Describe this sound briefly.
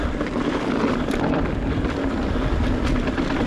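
Mountain bike ridden fast down a rocky trail: tyres rolling over rock with many sharp knocks and rattles from rock strikes and the bike's chain and frame, over steady wind noise on the microphone.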